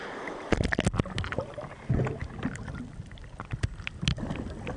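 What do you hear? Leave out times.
Sea water gurgling and sloshing against an underwater camera housing as it moves at and just below the surface, in uneven surges with small splashes.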